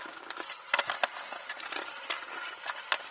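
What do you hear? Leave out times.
A cloth being dabbed into a tin of Briwax and rubbed over burnt-wood boards.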